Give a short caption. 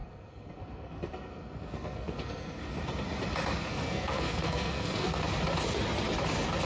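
JR Shikoku 8600 series electric limited express train passing at speed. It grows louder as it approaches.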